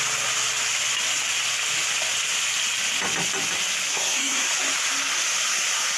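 Green pea paste sizzling in hot oil in a metal kadhai while a metal spatula stirs and spreads it. There is a sharp tap of the spatula on the pan about a second in, and a quick run of knocks and scrapes a little past three seconds.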